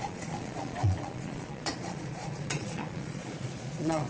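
A metal spoon stirring and scraping dried fish in a frying pan on a gas stove while the food sizzles, with two sharp clinks of the spoon against the pan about two and three seconds in.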